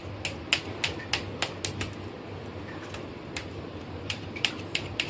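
Knife blade clicking and tapping against a steel plate as it cuts through a set slab of cooked chana dal, giving an irregular run of sharp clicks.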